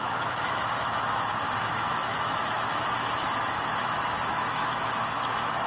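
Model railroad freight cars rolling steadily along the track, a continuous even rolling hiss of small metal wheels on rail.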